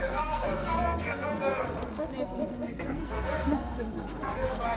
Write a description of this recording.
25.02.2009 0:15 mitternächtliche rituelle öffentliche verbrennung des nubbels in der bismarckstr., damit endet der karneval / ritual public burning of the nubbel at midnight, end of carnival.